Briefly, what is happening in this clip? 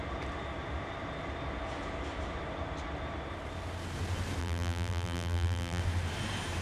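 Diesel-hauled freight train passing close by.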